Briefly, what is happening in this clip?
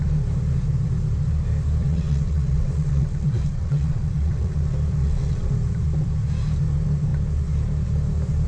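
Sport-fishing boat's engine running steadily at trolling speed, a low drone with a steady hiss over it.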